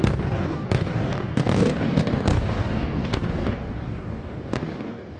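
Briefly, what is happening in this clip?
Daytime fireworks display: aerial shells bursting in a steady run of loud bangs at irregular intervals, some in quick succession. Each bang trails off in a long rumble.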